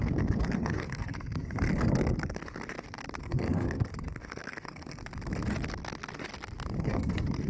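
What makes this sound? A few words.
ice skates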